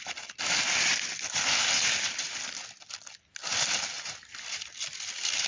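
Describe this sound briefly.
Dry fallen leaves crunching and rustling in irregular bursts.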